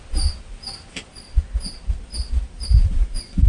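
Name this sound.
chirping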